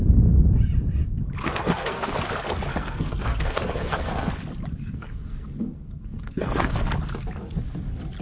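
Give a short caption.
A hooked fish splashing at the water's surface beside a kayak as it is reeled in.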